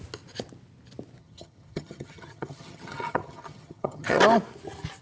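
Scattered wooden knocks and taps as a scrap-plywood backer held on with double-sided tape is pried and pulled off a plywood table top, with one louder pulling sound about four seconds in.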